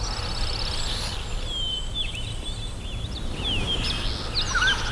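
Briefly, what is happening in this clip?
Open-countryside ambience: birds chirping and calling here and there over a steady outdoor hiss, with low wind rumbles a few times.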